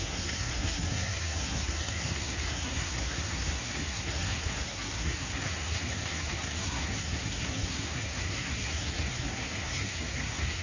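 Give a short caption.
Floating pond fountain spraying water that falls back onto the pond surface in a steady, rain-like patter, with a low rumble underneath.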